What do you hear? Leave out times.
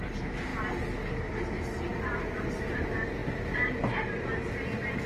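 Steady running noise of the Kuala Lumpur airport express train heard from inside the carriage at speed, a constant low rumble with no breaks.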